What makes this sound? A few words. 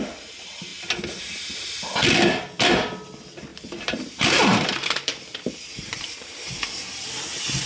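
impact wrench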